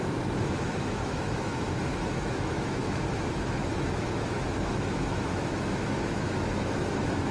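Steady engine and road noise of a moving vehicle, heard from inside as it drives along.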